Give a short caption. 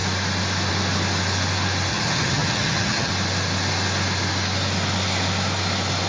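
Borewell drilling rig's engine and compressor running steadily under a continuous hiss of compressed air blowing water and mist up out of the bore.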